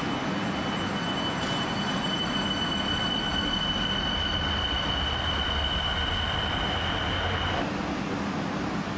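Qingdao Metro Line 13 SFM49 electric train pulling out of a station: a steady high whine over a rumble that builds as the train gathers speed. The whine stops abruptly near the end and a different, steadier train noise follows.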